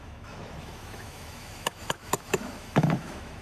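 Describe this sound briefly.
Steel parts of a cycloidal pinwheel reducer being worked together.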